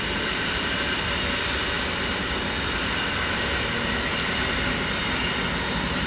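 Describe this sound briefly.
Diesel-hauled freight train approaching, its rumble growing steadily louder. Steady high-pitched tones ride on top, typical of wheel squeal on tight curves. There are two brief knocks early on.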